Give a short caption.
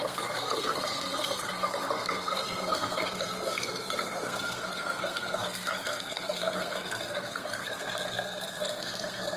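Hydrogen peroxide pouring steadily through a plastic funnel into a two-litre plastic bottle, with a tone that rises slowly in pitch as the bottle fills.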